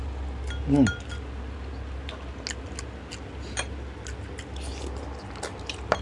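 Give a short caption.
Close-up eating sounds: chewing and lip-smacking with scattered small clicks, as two people eat boiled pork knuckles and fried hairtail by hand. A few short vocal sounds come from the eaters.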